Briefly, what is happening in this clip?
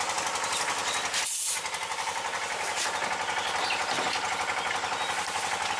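A small engine running steadily with a fast, even pulse.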